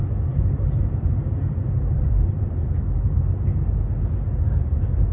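Steady low rumble of a Fadak passenger train under way, heard from inside the carriage, with one sharp click near the end.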